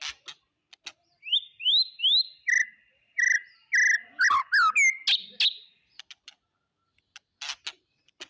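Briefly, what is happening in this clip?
White-rumped shama singing in bursts: rapid sharp clicking 'cetrekan' notes mixed with loud whistled phrases that slide up and down.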